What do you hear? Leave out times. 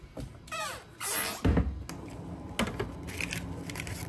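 Packaging crinkling and tearing.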